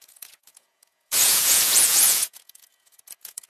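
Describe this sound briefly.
Corded Black & Decker electric drill running screws into wood in short bursts, its motor whine rising and falling.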